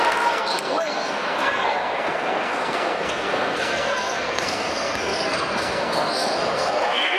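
Live basketball game sound in a large hall: the ball bouncing on the court amid a continuous murmur of crowd and player voices.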